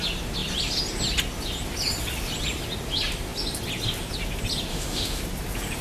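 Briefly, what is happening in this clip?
Small birds chirping.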